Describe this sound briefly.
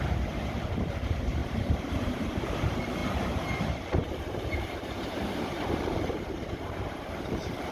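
Wesumat Evolution rollover car wash at work.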